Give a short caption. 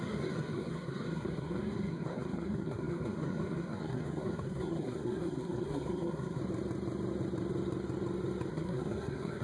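Honda VFR1200's V4 engine idling steadily through a custom exhaust.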